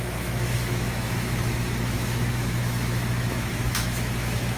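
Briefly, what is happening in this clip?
Steady low electrical hum of running machinery.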